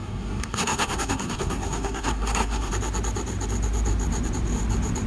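Mitsubishi Uni graphite pencil hatching lightly on drawing paper: a quick run of short, repeated strokes, starting about a second in.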